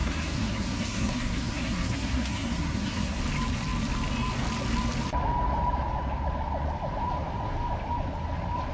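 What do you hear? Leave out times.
Fish deep-frying in a large wok of hot oil, sizzling and crackling steadily.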